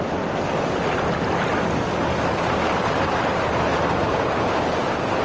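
Water rushing and washing, fading in from near silence and swelling to a steady wash, with a low rumble beneath.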